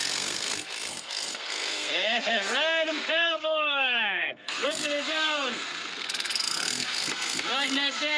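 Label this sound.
jackhammer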